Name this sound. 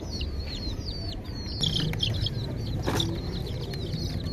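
chick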